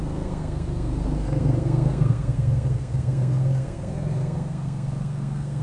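Motorcycle tricycle engine running as it passes close by and pulls away: a steady low hum, loudest about one and a half to three and a half seconds in, then falling off.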